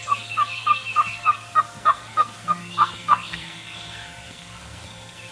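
Wild turkey yelping: a run of about a dozen short, evenly spaced yelps, about three a second, growing louder over roughly three and a half seconds, with a small songbird singing faintly higher up.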